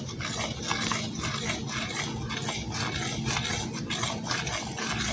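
A spoon stirring thickening raisin pie filling in a stainless steel saucepan: a steady run of small irregular clicks and scrapes against the pot as the filling sets.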